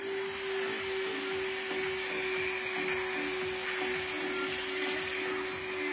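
Steam car wash machine jetting steam through a cloth-wrapped nozzle against a car's headliner: a steady hiss with a steady hum.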